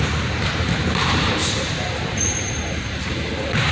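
Basketball dribbled on a hardwood gym floor: two sharp bounces about two and a half seconds apart, each echoing in the large hall. A short thin high squeak comes between them.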